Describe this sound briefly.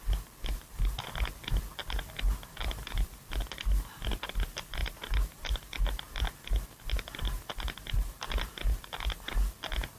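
A runner's footfalls jolting a head-mounted action camera.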